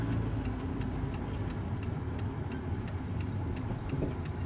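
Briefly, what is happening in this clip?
Car cabin noise while driving.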